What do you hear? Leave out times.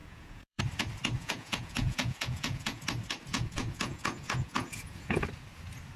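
Hatchet being knocked repeatedly.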